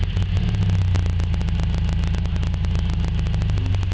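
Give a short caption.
Scion FR-S/Toyota GT86's 2.0-litre flat-four boxer engine through a GReddy Evo3 exhaust.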